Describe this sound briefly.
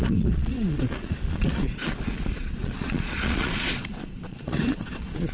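Indistinct, quiet voices talking, over a steady low wind rumble on the microphone.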